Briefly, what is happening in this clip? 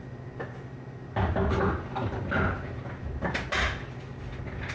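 Kitchen clatter.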